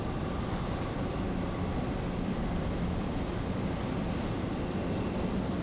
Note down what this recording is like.
A storm drain in the neighborhood dripping after a rainstorm. A train comes by, cars pass the bend in the road where the drain is located, and a repair person for the apartment complex passes the recorder multiple times. Other people in the neighborhood also passed behind the recorder, which resulted in footsteps on the recording. Recorded with a Tascam Dr-100mkiii and a wind muff.